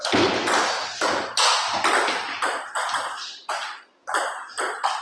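Table tennis balls being struck back and forth in rallies, celluloid-type plastic ball on rubber paddles and tabletops: a quick, irregular string of sharp knocks, about three a second, each ringing briefly in the room, with a short pause about two-thirds of the way through.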